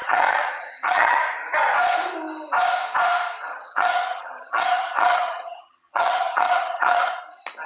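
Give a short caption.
A dog barking loudly in quick bursts of three or four barks.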